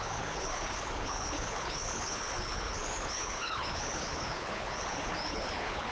swoosh of a gentle waterfall, ducks swimming around, upset tern on one of the roof, traffic noise from the main street nearby